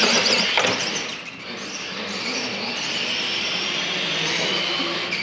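Two radio-controlled scale monster trucks launching off the start line together: a sudden burst of motor noise, then a steady whine that wanders in pitch as they accelerate across the concrete track.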